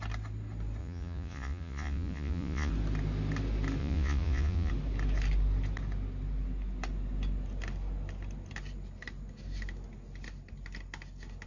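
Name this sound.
hand tools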